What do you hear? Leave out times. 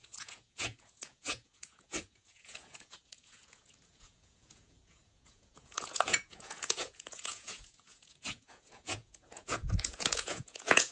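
Slime being squeezed, stretched and pressed by hand, making dense irregular crackling and popping clicks as air pockets burst.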